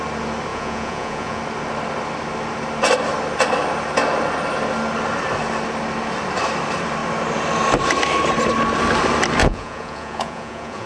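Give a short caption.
Lorry cab noise at a crawl and standstill: the diesel engine idling.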